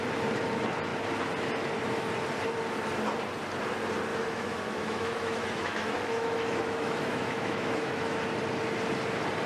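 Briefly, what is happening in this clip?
Caterpillar 374F demolition excavator working under load.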